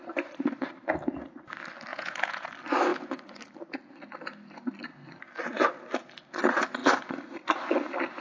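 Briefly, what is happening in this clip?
Close-miked biting and chewing of a McDonald's 1955 double burger: irregular wet chews, smacks and soft crunches in quick succession.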